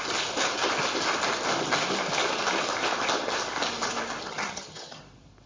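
Audience applauding, the dense clapping dying away about five seconds in.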